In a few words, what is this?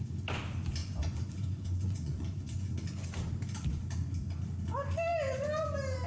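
child voice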